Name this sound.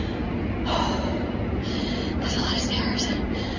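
breathing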